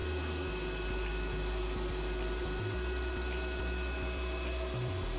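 Cooling fan (blower) of a Mitsushi MIT-330 IGBT inverter welding machine running steadily while the switched-on machine idles without welding, a constant whir with a steady high whine. Underneath, a low rumble shifts a few times.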